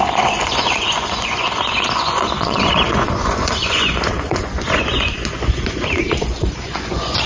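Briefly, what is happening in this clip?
Camp coffee being made: hot water poured from a steel pot into a French press, among scattered clinks and knocks of handled metal cookware, with birds chirping in the background.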